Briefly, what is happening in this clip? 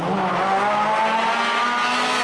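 Small hatchback autocross race cars running flat out, several engines revving hard, their pitch rising and falling again and again through the lap.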